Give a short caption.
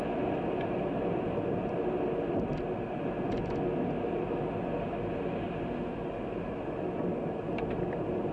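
Steady road rumble of a vehicle driving: engine and tyre noise. A single sharp click comes late on, and the rumble is briefly lower after it.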